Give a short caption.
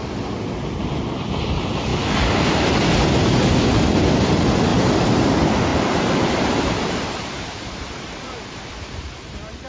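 Ocean surf breaking and washing in around the shallows.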